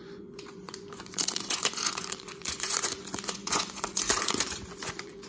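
A 2020 Topps Gypsy Queen trading-card pack wrapper being torn open and peeled back: a dense run of crinkling and tearing that starts about one and a half seconds in and stops shortly before the end.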